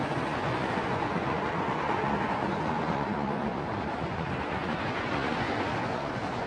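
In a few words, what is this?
drone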